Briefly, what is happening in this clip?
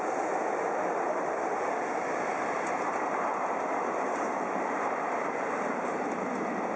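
Electric freight train running through a station.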